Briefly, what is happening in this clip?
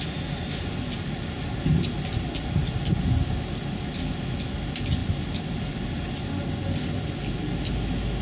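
Oregon dark-eyed juncos giving scattered thin, very high call notes, with three quick twittering runs of rapid high notes.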